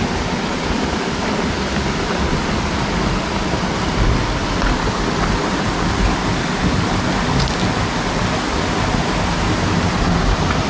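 Waterfall on a mountain stream, water falling in a steady rush.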